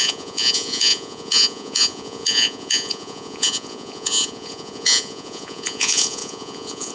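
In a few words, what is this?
spoon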